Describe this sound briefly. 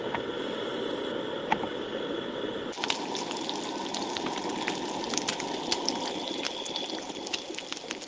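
Campfire crackling, a steady hiss of flames with scattered sharp pops.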